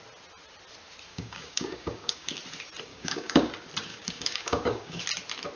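A metal pick scraping and prying at the pressed clay plug inside a cardboard firework canister shell. It makes irregular scrapes and clicks, starting about a second in.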